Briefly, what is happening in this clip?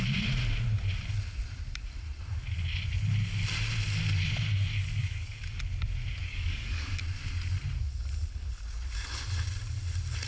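Snowboard sliding and carving on packed snow: a scraping hiss from the edges that swells and fades with each turn, over a heavy low rumble of wind on the camera's microphone.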